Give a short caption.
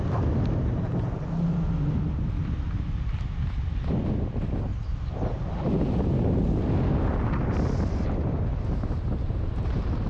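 Airflow buffeting the camera microphone of a tandem paraglider in flight: a loud, steady wind rumble.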